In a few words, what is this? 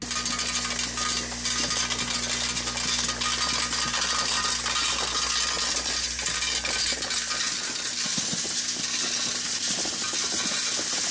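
brass trommel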